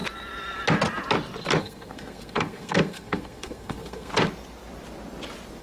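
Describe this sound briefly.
Scattered sharp clicks and knocks of a horse-drawn carriage's door latch and door being worked open.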